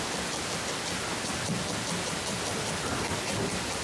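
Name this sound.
felting needle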